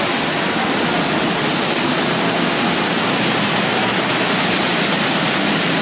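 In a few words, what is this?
rain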